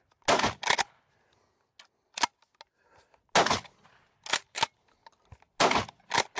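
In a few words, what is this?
shotgun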